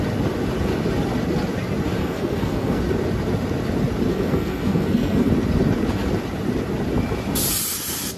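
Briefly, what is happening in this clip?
ALCO WDG3A diesel locomotive, a 16-cylinder ALCO 251 engine, running steadily under power while hauling its train, with wheel-on-rail noise underneath.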